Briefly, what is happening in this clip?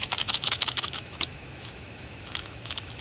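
A metal spoon clinking and knocking against a camping pot of instant noodles in scattered single strokes. Later come two stretches of crinkling from a plastic seasoning sachet being handled and emptied into the pot.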